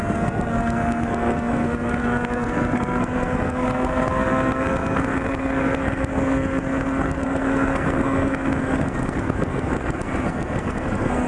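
Honda CB600F Hornet's inline-four engine running at steady highway cruising speed, its pitch creeping up slowly and easing slightly near the end, with wind noise on the microphone.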